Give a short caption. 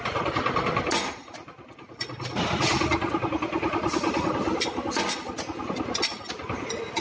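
Two-post hydraulic press bending steel plates into L brackets.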